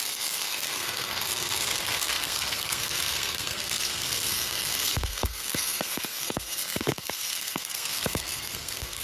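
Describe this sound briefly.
Stick-welding arc from a cellulose pipeline rod (6010/8010) laying a pass on a steel pipe branch joint: a steady hiss.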